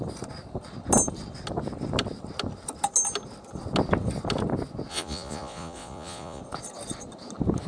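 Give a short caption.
Small metal parts and hand tools clinking and rattling as they are handled, with scattered sharp clicks, scrapes and a few short metallic rings, as a flare nut is taken off an old brake line.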